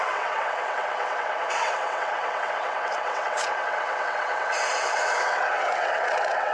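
Tamiya radio-controlled model vehicle running, with a steady mechanical whir from its motor and gears. Short hisses come about one and a half seconds in and again about four and a half seconds in, and a few light ticks sound in between.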